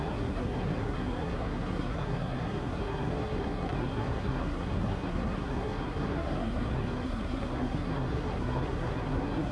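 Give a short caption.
AutoGyro MTOsport gyroplane's four-cylinder boxer engine and pusher propeller idling steadily while the aircraft stands still, heard from the open cockpit.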